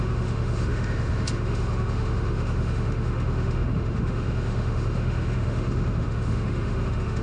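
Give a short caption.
Party fishing boat's engine running steadily, a deep hum that holds one pitch throughout.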